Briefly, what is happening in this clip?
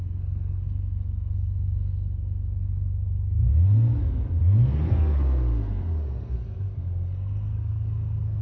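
Nissan Skyline R32 GT-R's RB26DETT twin-turbo straight-six with an HKS cutback exhaust, heard from inside the cabin.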